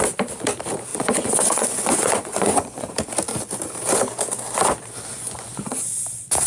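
A clear plastic and cardboard toy-truck box being opened and handled: rapid crinkling and crackling with many small clicks, and a louder cluster of clicks near the end.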